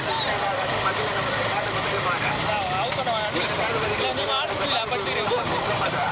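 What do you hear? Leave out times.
A pack of motorcycle engines running steadily close behind racing bullock carts, with people's voices heard over them throughout.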